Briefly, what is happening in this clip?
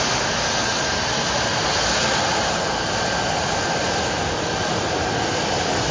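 F-35's Pratt & Whitney F135 jet engine running at taxi power, a loud steady roar with a high whine that drifts slightly lower.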